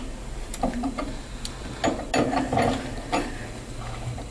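Metal spanner clicking and knocking against a chrome tap while the tap's valve mechanism is unscrewed: a string of irregular metal clicks.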